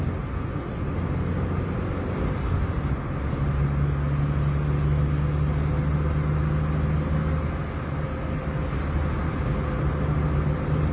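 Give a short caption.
Car driving at a steady speed, heard from inside the cabin: a steady low engine and road drone with tyre noise.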